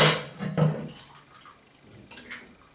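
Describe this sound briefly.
Kitchen handling sounds at a stainless steel mixing bowl with a whisk in it.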